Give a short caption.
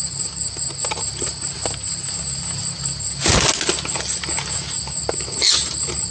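Insects trilling steadily in two high, pulsing pitches.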